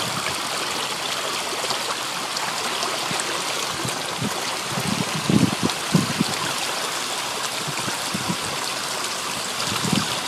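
A car rolling slowly through shallow floodwater: a steady wash and swish of water around the tyres, with a few louder low thumps about five seconds in and again near the end.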